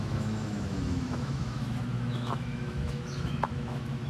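A steady low engine hum, as of a motor vehicle running close by, with a few faint short chirps in the middle and later part.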